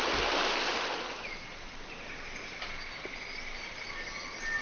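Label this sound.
stream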